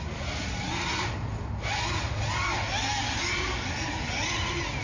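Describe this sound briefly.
5-inch FPV freestyle quadcopter's brushless motors (iFlight Xing-E Pro 2306 1700kv on Gemfan 51466 propellers) whining, the pitch swooping up and down again and again as the throttle is punched and eased.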